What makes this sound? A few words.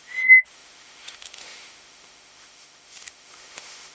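whistle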